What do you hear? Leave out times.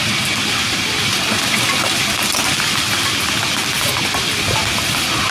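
Julienne peeler scraping along a fresh cucumber, a run of short crisp cutting clicks as strips come off, over a steady hiss of background noise.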